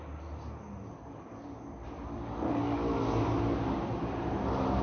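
A motor vehicle engine running, getting louder about two seconds in and then holding a steady drone, over a constant low hum.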